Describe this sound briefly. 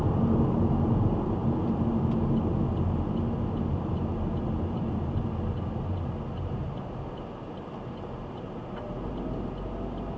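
Car cabin noise heard through a dash camera's microphone.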